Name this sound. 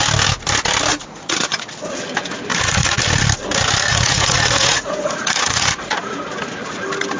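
band saw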